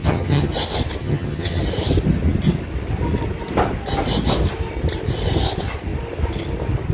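Vegetable peeler scraping the ridged skin off an angled luffa (patola) in repeated strokes, roughly one a second.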